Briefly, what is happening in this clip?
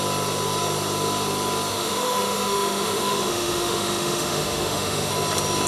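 Steady electric hum of an industrial sewing machine's motor running idle.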